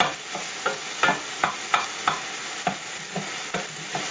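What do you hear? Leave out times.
Diced bacon and onion sizzling in a stainless steel frying pan, with a wooden spoon stirring and scraping against the pan in short, irregular strokes.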